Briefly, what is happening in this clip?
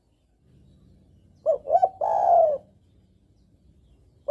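Female spotted dove cooing to call a male.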